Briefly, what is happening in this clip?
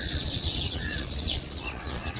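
Black drongo nestlings begging at the nest: faint, high-pitched chirping and rapid trills, repeated over and over throughout.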